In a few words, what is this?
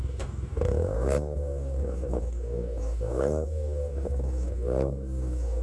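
car exhaust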